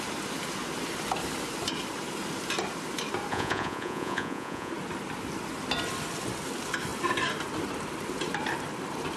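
Pieces of pre-boiled mutton going into hot oil and fried onion masala in a metal pot, sizzling steadily, with scattered light taps and clicks as the pieces land.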